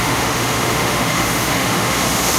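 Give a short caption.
Steady engine drone with a hiss over it from welding repair work on the steel structure of an elevated railway.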